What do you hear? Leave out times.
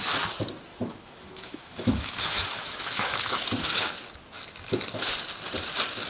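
Thin plastic bag crinkling and rustling in irregular bursts as a cat wrestles and squirms inside it.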